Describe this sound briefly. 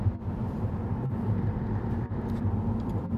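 Steady road and engine noise inside a VW Passat B7's cabin while cruising at road speed, mostly a low tyre rumble with a hum.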